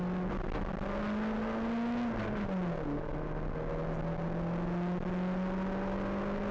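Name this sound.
car engine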